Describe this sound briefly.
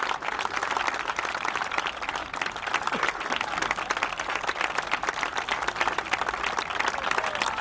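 Crowd applauding, many people clapping at once in a dense, steady patter.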